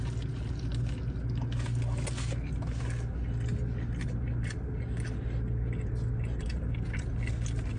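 A person biting into and chewing a double cheeseburger with a crispy bun, with small crunching and wet mouth clicks over a steady low hum in the car cabin. A sharp click comes near the end.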